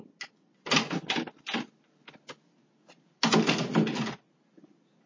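Clattering and scraping from metal-framed chairs being moved and repositioned, in several irregular bursts with a few sharp clicks between them; the longest burst comes about two-thirds of the way through.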